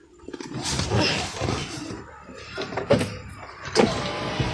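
Rustling and bumping of someone shifting about inside a car's cabin, with a few sharp clicks or knocks, one about a second in and two more near the end.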